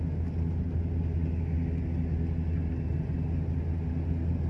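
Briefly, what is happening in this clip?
Stock exhaust of a GMC Sierra's 5.3-litre V8, idling steadily at the tailpipe. This is the factory muffler and resonator, giving a low, even, fairly quiet note.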